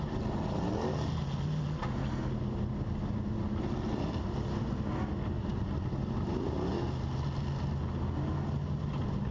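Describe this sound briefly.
Bomber-class dirt-track race car engine running at low speed, heard from inside the car, its pitch rising and falling a little with the throttle.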